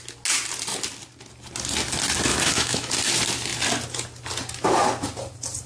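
Thin clear plastic bag crinkling in irregular bursts as it is opened, with paper rustling as a folded paper manual is pulled out of it.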